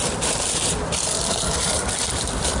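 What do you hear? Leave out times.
Black plastic polybags of soil crinkling and scraping as they are handled and set down, a run of short, irregular crackles over a steady low rumble.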